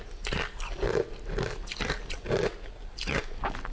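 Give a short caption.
Close-miked biting and chewing of frozen green sweet ice.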